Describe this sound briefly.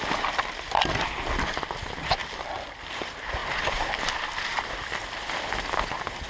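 Steps and bodies pushing through undergrowth: dry leaf litter crunching and branches brushing past in a steady crackle.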